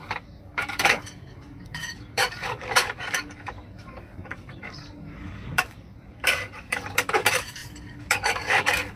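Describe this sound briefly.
Steel wire rod and a steel bending bar clinking and scraping against a homemade angle-iron bender as rebar stirrups are bent by hand. The sound is irregular clusters of sharp metallic clicks and clinks, with a few longer scrapes.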